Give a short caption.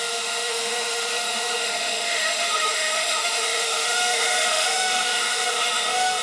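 Emax MT2204 2300KV brushless motors spinning Gemfan 5x3 three-blade props on a 250-size racing quadcopter in flight, a steady whine of stacked tones that wavers slightly with the throttle. The quad is carrying a heavier 2200 mAh 3S battery.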